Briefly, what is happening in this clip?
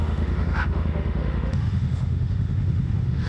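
Dirt bike and side-by-side engines idling steadily.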